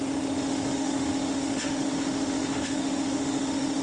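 A steady mechanical motor hum from shop equipment, with a few light knocks as a brass hammer taps on the strut's lower mounting bolt to drive it out: one at the start, then two more about one and a half and two and a half seconds in.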